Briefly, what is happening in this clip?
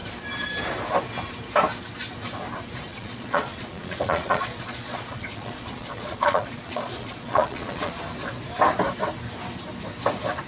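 Irregular clinks, knocks and light scrapes of forklift starter motor parts being handled in a metal tray.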